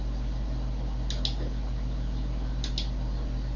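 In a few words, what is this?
computer mouse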